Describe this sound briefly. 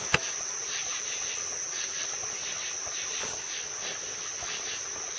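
Night insect chorus, a steady high-pitched trill.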